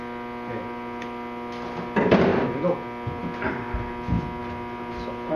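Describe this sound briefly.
Steady electrical hum from a powered MIG welder, with scattered clicks and knocks.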